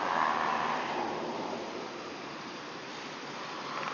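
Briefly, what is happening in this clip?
Motor vehicles passing on a road.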